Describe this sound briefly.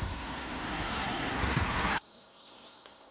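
Steady high-pitched buzz of summer insects.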